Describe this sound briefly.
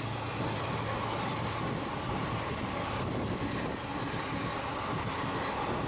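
A WDG4 diesel locomotive passing at speed.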